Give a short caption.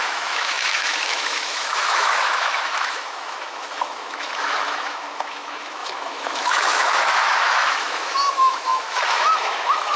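Ocean waves breaking and washing up a beach in swells.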